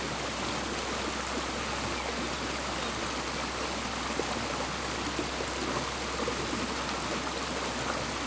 Soundscapes > Nature
20250519 12h46 Albi - Lechappee vert - Concrete cubes (near cemetery level)
Subject : Date : 2025 05/May 19 around 13h Location : Albi 81000 Tarn Occitanie France Weather : Hardware : Zoom H2n on a "gooseneck/clamp" combo for action cams. Processing : Trim and normalised.